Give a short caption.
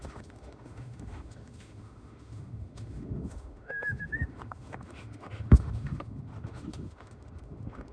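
A young dog playing with a tennis ball, with irregular snuffling and rustling in grass and leaves.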